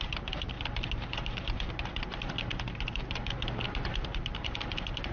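Fast typing on a typesetting keyboard: a rapid, even stream of key clicks.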